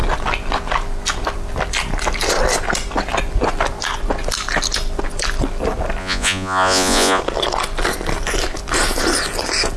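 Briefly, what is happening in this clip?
Close-up eating sounds: biting and chewing soft braised pork intestine rolls. There is a steady run of wet mouth clicks, with a few louder bites now and then.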